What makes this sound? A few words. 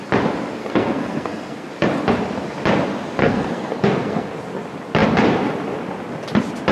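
fireworks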